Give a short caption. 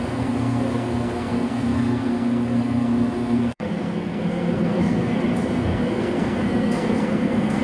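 Large CNC lathe's boring tool cutting the bore of a heavy steel workpiece.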